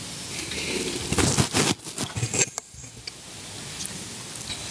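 Rustling and handling noise close to a lectern microphone, loudest about one and a half to two seconds in, with a few soft clicks.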